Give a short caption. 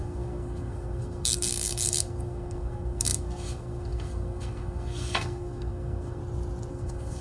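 Plastic zip tie being threaded around the e-bike's chainstay and pulled through its ratchet: scattered small clicks and scrapes.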